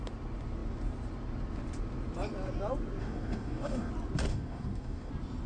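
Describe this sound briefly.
Steady low rumble of a bus's engine heard inside the passenger cabin, with a few sharp knocks.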